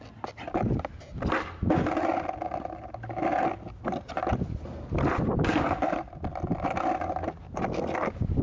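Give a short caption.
Skateboard wheels rolling over rough asphalt with a grinding rumble, in stretches that start and stop. Many sharp clacks and knocks come from the board.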